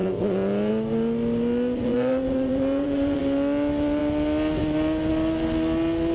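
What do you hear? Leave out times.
2004 Honda CBR1000RR's inline-four engine through a Micron full exhaust line, heard from on board.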